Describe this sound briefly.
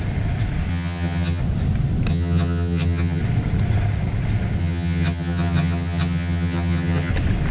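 Outdoor ambience: a steady low rumble with scattered faint crackles.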